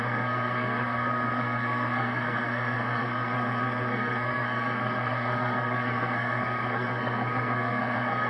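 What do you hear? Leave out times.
Metal lathe running at steady speed with its four-jaw chuck spinning: a steady motor and gear-drive hum with a strong low tone and fainter higher tones above it.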